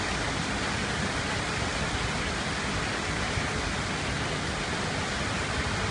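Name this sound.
waterfall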